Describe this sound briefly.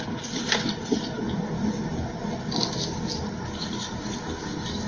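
Hands handling gimbap ingredients on a wooden cutting board: soft scrapes, crackles and light taps as cooked rice is pressed onto a sheet of dried laver and perilla leaves and carrot strips are laid on.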